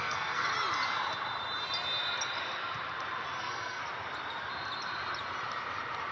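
Gym sounds of an indoor volleyball match: ball contacts and players' shoes on the court over a steady crowd hubbub.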